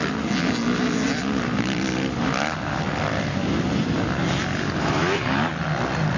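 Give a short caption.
Several motocross bikes racing over a dirt track, their engines revving up and down as they ride past one after another.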